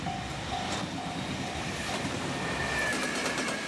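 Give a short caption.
Long freight train passing.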